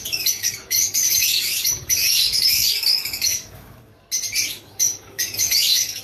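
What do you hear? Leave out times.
Lovebirds chattering: a dense stream of rapid, high-pitched chirps and squeaks, broken by several brief gaps.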